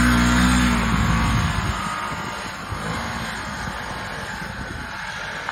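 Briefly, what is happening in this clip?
Off-road side-by-side buggy's engine running and revving, its pitch rising and falling.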